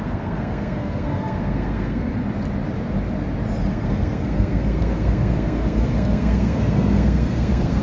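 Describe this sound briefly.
Steady city road traffic: cars and buses running.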